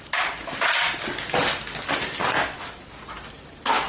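Flint pieces and stones being handled: a series of sharp clicks and short clattering scrapes, about six in four seconds, the loudest about a second in.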